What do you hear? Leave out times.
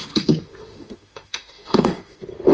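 Close-up chewing and biting of chalky corn starch chunks: a dense, rapid run of crisp crunches.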